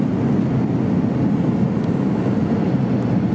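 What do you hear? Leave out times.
Steady cabin noise inside a Boeing 787-9 at cruise: a constant low rumble of engines and airflow.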